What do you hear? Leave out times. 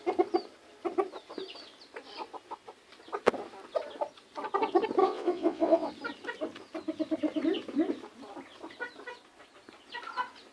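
A flock of domestic chickens clucking in short, scattered calls.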